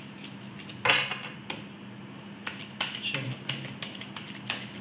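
Tarot cards being handled and laid down: a run of light, irregular clicks and taps, the sharpest about a second in.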